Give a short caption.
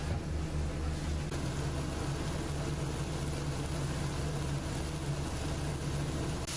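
Meat and vegetables sizzling in a wok over a gas flame as a wooden spatula stirs and tosses them, over a steady low hum.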